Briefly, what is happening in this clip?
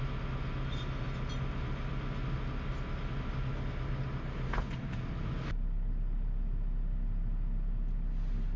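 Volvo EC60E mini excavator's diesel engine running, heard from inside the cab.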